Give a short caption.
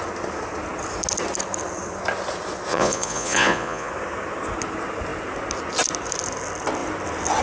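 A metal spatula clinking and knocking against a tawa in scattered, irregular strikes while stuffed paratha pieces are shifted on it, over a low steady background noise.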